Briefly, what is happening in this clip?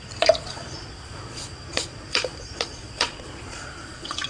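A handful of light, irregularly spaced clicks and drips as liquid rooting agent is measured out of a plastic bottle into its cap and poured into a galvanized watering can.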